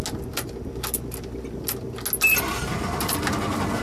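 Ignition keys jingling and clicking at the helm, a short beep about two and a half seconds in, then the 1995 Johnson 200 hp V6 two-stroke outboard starts and runs at a quiet idle.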